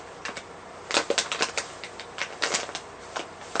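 Eyeshadow brush being worked over the eyelid: a string of about a dozen irregular light scratchy ticks.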